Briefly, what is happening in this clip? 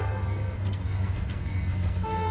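Amtrak P42DC diesel locomotive's multi-chime air horn blowing a series of long and short blasts as the train approaches, with the engine's low rumble beneath.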